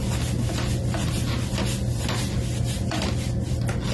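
Paintbrush working chalk-style paint onto a wooden bookshelf: faint, irregular brushing scrapes and light taps of the brush against the wood, with a sharper tap right at the start, over a steady low hum.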